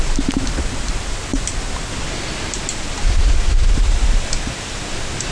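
Several faint, scattered computer mouse clicks against near silence.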